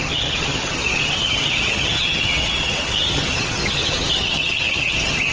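Small songbirds singing continuously in the background, a high-pitched chorus with a rapid trill about three to four seconds in, over a steady low background hiss.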